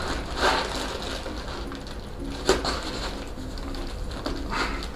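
Dense packing foam rubbing and squeaking in scattered strokes as hands work a statue bust out of its foam insert, with a sharp click near the middle.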